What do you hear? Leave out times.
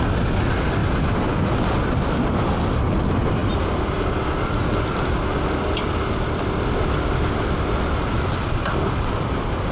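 Motorcycle engine running steadily on the move, with wind noise over the microphone.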